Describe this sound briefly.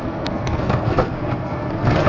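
Inside the cab of a 2011 Freightliner box truck under way: steady engine and road noise, with a few short knocks or rattles spread through it.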